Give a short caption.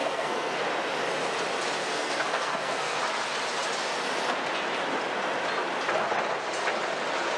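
CAT 326F and Hitachi excavators working a pile of demolition rubble: a steady clatter and scrape of broken concrete and debris under the bucket and grab.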